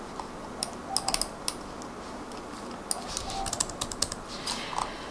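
Typing on a computer keyboard: short runs of key clicks with pauses between.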